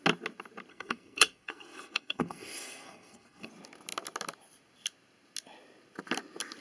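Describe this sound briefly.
Plastic Lego pieces clicking and rattling as they are handled and set down on a wooden table.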